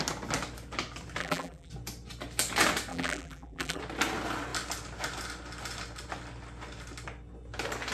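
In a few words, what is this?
cat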